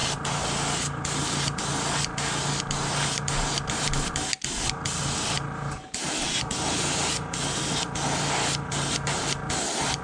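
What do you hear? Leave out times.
Airbrush hissing as it sprays pearl white paint onto a carved wooden fishing lure, over a steady low hum. The spraying goes in passes, broken by short stops now and then.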